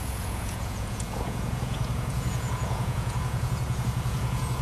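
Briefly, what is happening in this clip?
Horse cantering and jumping on a sand arena: soft, muffled hoofbeats with a few sharp clicks along the way.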